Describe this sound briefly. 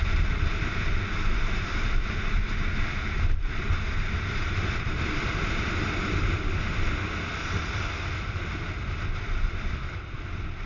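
Wind buffeting a helmet camera's microphone on a fast mountain-bike descent, over the rumble of a Norco mountain bike's tyres on a dirt and gravel trail.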